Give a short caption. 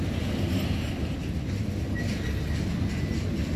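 Freight train boxcars rolling past over jointed track.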